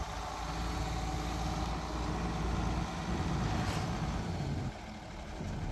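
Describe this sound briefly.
John Deere 4440's turbocharged six-cylinder diesel engine running steadily as the tractor is driven slowly.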